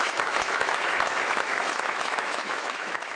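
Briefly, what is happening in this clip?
Audience applauding steadily.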